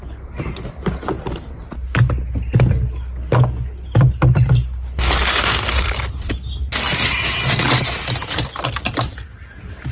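Fresh peppers and other vegetables handled in a woven straw basket: a few light knocks, then two long stretches of rustling, crackly handling noise.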